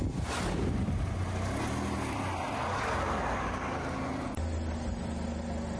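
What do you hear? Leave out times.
Car engine running at low speed as its tyres roll over and crush drink pouches and small objects on the road.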